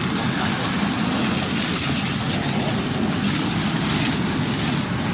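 Steady rushing outdoor background noise with no distinct events: wind on the microphone mixed with the hum of road traffic.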